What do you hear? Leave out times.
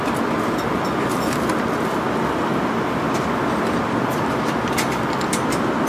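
Steady cabin noise of an Airbus A340-300 in flight: airflow and engine roar with a faint low hum.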